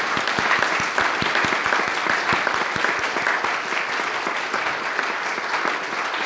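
Church congregation applauding, a steady patter of many hands clapping.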